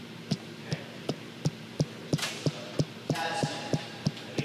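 A basketball being dribbled on a hardwood gym floor: steady, even bounces about three times a second, each a short low thud.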